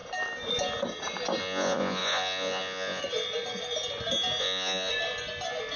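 Cowbells on grazing cattle clanking at irregular intervals. Several bells of different pitches ring on over one another.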